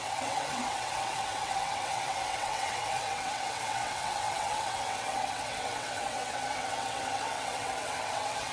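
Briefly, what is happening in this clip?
FHI Heat Platform Nano Weight Pro 1900 Turbo hair dryer running steadily as it blows on hair: an even rush of air with a steady whine over it.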